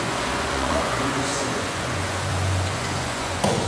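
Steady whir of wall-mounted electric fans filling the hall, with one sharp slap about three and a half seconds in.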